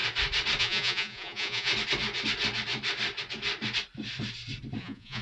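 Hand sanding of plywood edges: abrasive paper rubbed back and forth in quick, even strokes, several a second, thinning out about four seconds in.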